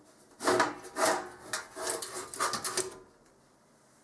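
Sheet-metal top cover of a Bay Networks 28115/ADV switch being slid off its chassis: four or five scraping rubs of metal on metal, the last near three seconds in.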